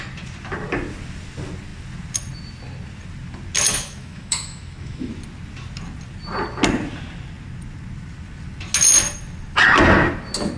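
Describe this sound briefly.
Metal clinks, clicks and knocks of a laser machine's articulated arm being handled and seated onto its aluminium mount, several with a short metallic ring.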